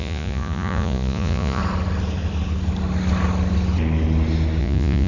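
A steady engine drone, its pitch shifting about three and a half seconds in, over a low wind rumble.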